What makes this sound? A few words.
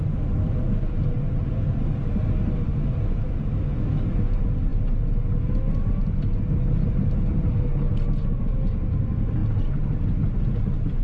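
track loader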